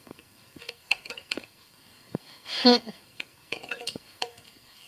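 Light plastic cup tapping, clicking and rattling against the carpet as a ferret noses and grabs it in its mouth. One brief, louder pitched sound about two and a half seconds in.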